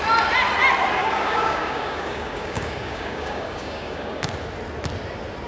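A basketball bouncing on a hardwood court, about four single sharp knocks spread over the second half, as the shooter dribbles before her free throw. Under it is the steady murmur of an arena crowd, with voices calling out near the start.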